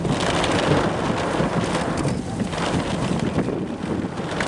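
Thunderstorm wind gusting over the microphone with rain falling, and scattered sharp raindrop ticks.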